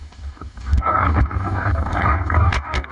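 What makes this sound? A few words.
paintball gun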